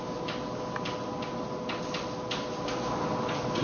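Chalk tapping and scratching on a blackboard while writing, heard as faint irregular clicks several times a second, over a steady faint hum.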